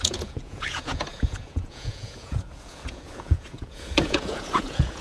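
Knocks and thumps on the deck of a fishing boat, scattered every second or so, with a busier stretch of rustling, splashing and handling noise in the last two seconds as a man works at a landing net holding a musky.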